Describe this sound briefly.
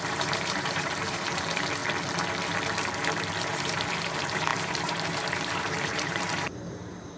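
Sliced bottle gourd boiling hard in a pan of its own released juices and a little added water: steady bubbling with fine crackles.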